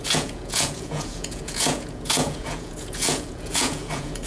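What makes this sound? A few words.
knife chopping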